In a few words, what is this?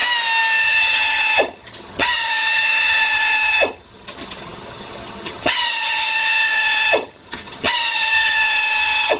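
air tool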